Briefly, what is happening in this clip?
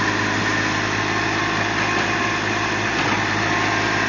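Small crawler excavator's diesel engine running steadily as the machine digs soil, with a couple of faint knocks.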